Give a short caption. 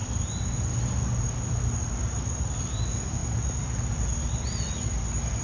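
Steady high-pitched insect chorus, a continuous unbroken trill, over a low steady rumble.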